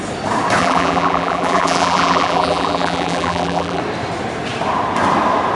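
Racquetball being struck by racquets and smacking off the court walls during a rally: a few sharp hits, the loudest about a half and one and a half seconds in and another about four and a half seconds in, each ringing with a long echo in the enclosed court.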